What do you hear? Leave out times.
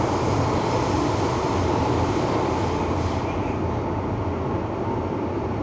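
MTR M-Train electric multiple unit running through a tunnel, heard from inside the passenger car: a steady rumble of wheels on rail and running gear.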